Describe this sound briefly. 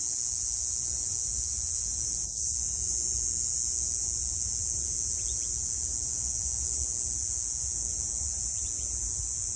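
Cicadas singing in a steady, unbroken high-pitched drone.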